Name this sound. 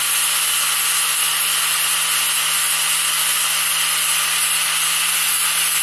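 angle grinder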